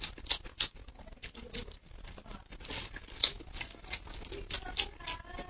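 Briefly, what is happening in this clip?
Chewing and wet lip smacking: a dense, irregular run of quick clicks and smacks as someone eats skewered food coated in sticky chili sauce.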